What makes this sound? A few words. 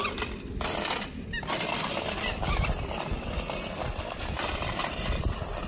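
bicycle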